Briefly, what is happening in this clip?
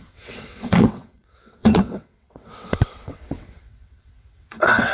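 Hollow knocks, thunks and scraping as a blue plastic drum is lifted and bumped against a tractor's sheet-metal hood. There are two longer stretches of scraping and rustling and several separate sharp knocks.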